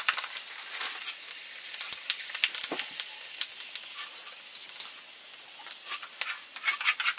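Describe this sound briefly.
Food frying in hot oil in a pan, with scraping and clicks of stirring.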